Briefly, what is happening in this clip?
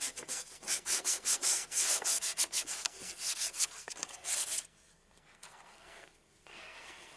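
Hand sanding of the painted steel firewall in a VW Golf Mk2 engine bay.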